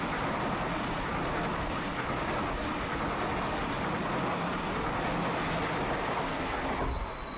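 Sydney Trains double-deck electric passenger train running past at speed close by: a loud, steady rush of wheels on rail and car bodies. About seven seconds in, the sound changes to a lower rumble with a few faint high squealing tones as another train approaches.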